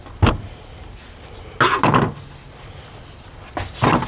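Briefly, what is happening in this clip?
Snap ring pliers and a screwdriver clicking and scraping against a snap ring inside a wheel bearing carrier while the ring is pried out.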